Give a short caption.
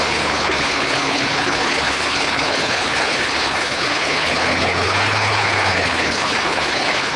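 Jeep Gladiator's engine pulling away in several short surges of throttle and growing fainter as it moves off, over a steady rush of flowing water.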